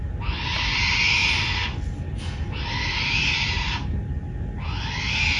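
A wombat calling three times, each a long, breathy, hiss-like call about a second and a half long.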